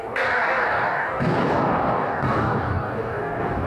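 Two sharp thuds about a second apart as a volleyball is struck and hits during a rally, the second one louder and deeper. Players' voices fill the echoing gym hall throughout.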